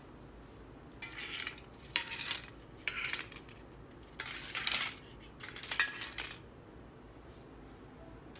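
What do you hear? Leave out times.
Disposable aluminium foil egg tart cups being separated from a stack and set down one by one, with crinkling rustles and light metallic clicks in irregular bursts.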